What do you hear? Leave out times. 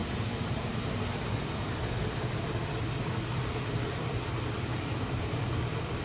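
Live-bait shrimp tank's pump and aerator running: a steady electric hum over rushing, bubbling water.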